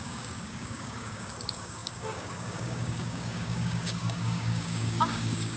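A motor vehicle's engine hum comes in about halfway and grows louder, over a few light clicks of fingers picking apart grilled fish on a banana leaf.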